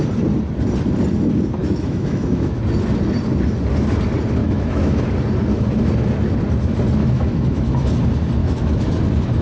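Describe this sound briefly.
A freight train of loaded gondola cars rolling past, steel wheels clicking and clattering over the rail joints over a steady rumble.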